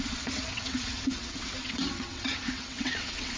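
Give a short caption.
Food frying in a hot pan.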